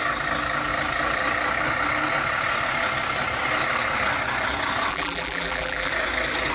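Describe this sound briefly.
Diesel engine of a Mercedes-Benz grab lorry running as the lorry creeps slowly along.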